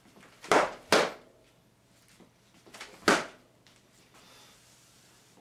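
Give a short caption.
Wooden practice swords (bokken) clacking together in sparring exchanges: a single sharp clack.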